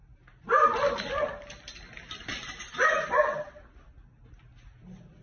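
A crated dog barking in two bursts, the first about half a second in and the second around three seconds in.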